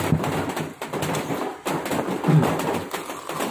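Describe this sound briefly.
Steady patter of rain with crunching bites of crispy fried chicken. Birds call in the background.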